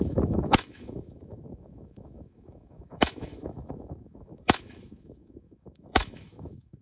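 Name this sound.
pistol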